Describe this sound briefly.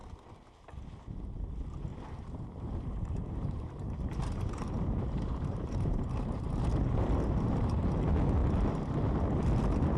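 Mountain bike descending a dry dirt trail, recorded on the rider's GoPro: wind buffeting the microphone over tyre rumble on loose dirt, with clicks and rattles from the bike over bumps.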